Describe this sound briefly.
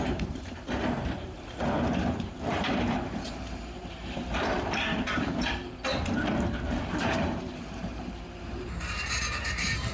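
Caterpillar tracked hydraulic excavator demolishing a masonry building.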